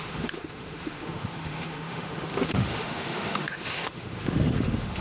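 Steady low hum of a boat's engine under wind on the microphone, with a few sharp clicks and a stronger gust of wind near the end.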